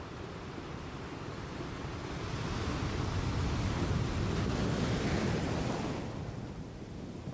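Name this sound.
noise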